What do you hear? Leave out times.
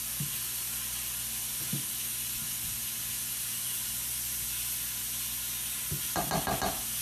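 Creamed corn being spread in a steel pot with a spatula: a few soft scraping thuds over a steady hiss.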